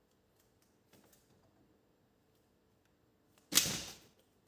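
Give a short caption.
Small tools and parts handled on a work surface.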